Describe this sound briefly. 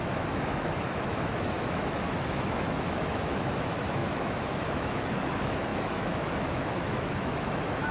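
Ocean surf on the shore, a steady, even rush.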